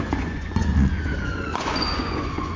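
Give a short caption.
A siren wailing, its pitch slowly rising and falling.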